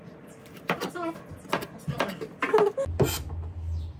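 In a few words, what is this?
kitchen tap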